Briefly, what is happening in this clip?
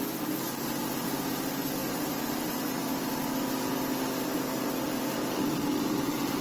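Electric mixer grinder dry-grinding roasted whole spices in its small stainless-steel jar.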